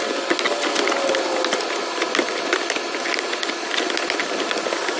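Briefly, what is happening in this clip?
Inner fender liner cover being pressed back into the wheel well by hand: a scatter of sharp clicks and knocks as the stiff liner is worked into place against the body.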